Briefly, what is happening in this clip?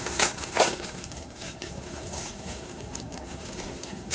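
White plastic bubble mailer crinkling and rustling as it is pulled and worked open by hand to free a stuck item.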